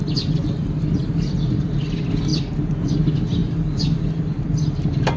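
Steady low hum with birds chirping at intervals. Near the end, a single sharp clank as the steel lid of a gas-cylinder wood stove is lowered shut.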